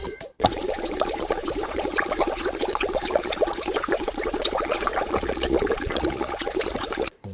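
Bubbling, gurgling water: a dense run of small bubble sounds that starts suddenly about half a second in and cuts off abruptly near the end.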